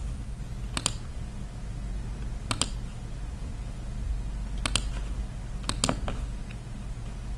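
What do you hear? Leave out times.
About a dozen faint computer mouse clicks at irregular intervals, some in quick pairs, over a faint low steady hum.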